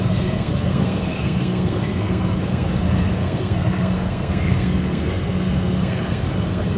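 Steady low hum of motor traffic.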